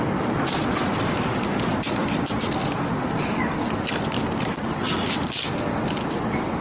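Dry leaves and twigs crackling and clicking irregularly as a kitten paws and noses through leaf litter, starting about half a second in, over a steady low background rush.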